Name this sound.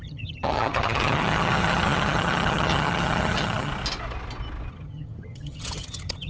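toy motor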